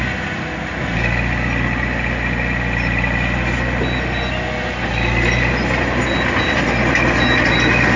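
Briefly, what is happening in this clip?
Heavy diesel construction machinery running.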